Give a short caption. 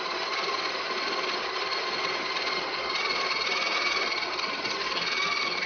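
Breville espresso machine's built-in burr grinder running steadily as it grinds beans into the portafilter, a machine whine with a couple of steady tones.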